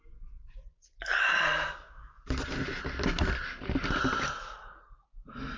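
A man sighing heavily close to the microphone: a short, loud exhale about a second in, then a longer breathy exhale with a sharp click partway through.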